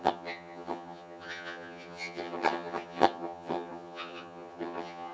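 Tennis rally on a hard court: a series of sharp pops from ball on racket strings and ball bounces, at irregular spacing, with the loudest hit about two and a half seconds in. A steady tone with several pitches comes in near the end.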